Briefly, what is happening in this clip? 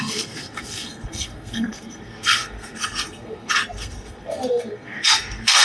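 Bamboo leaves rustling and crackling as they are handled and folded, in short irregular bursts.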